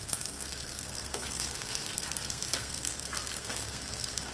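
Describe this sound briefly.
Hot oil sizzling steadily in a frying pan as marinated chicken leg pieces fry, with a few faint crackles and clicks scattered through it.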